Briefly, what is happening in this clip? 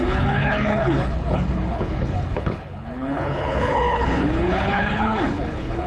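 Several cattle mooing, their long rising-and-falling calls overlapping in two bouts, over a steady low drone.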